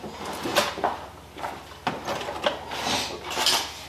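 Irregular metallic knocks and clanks, about five in the first two and a half seconds, then a brief rattling scrape. These are the sounds of a car's rear subframe being worked loose and lowered on a floor jack past the brake lines.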